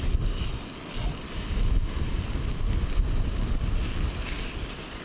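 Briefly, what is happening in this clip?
Bacon sizzling steadily in a frying pan on a gas-canister camping stove.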